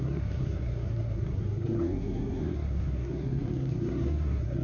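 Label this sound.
dirt bike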